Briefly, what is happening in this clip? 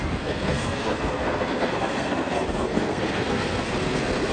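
Freight cars of a mixed manifest train rolling past: a steady, loud rumble of steel wheels on rail with a continuous clickety-clack of wheels over the track.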